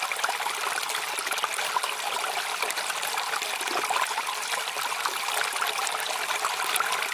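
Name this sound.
stream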